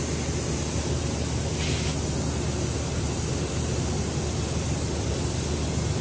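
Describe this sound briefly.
Compressed-air gravity-feed spray gun hissing steadily as it sprays black base coat. The hiss starts abruptly as the trigger is pulled and holds without a break.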